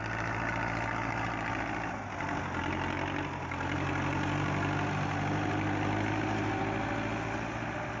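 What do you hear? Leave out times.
Belarus tractor's diesel engine running steadily as it pulls a laser land-leveler scraper through dry, stony soil.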